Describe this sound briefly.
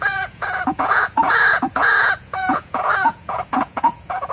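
White-breasted waterhens calling.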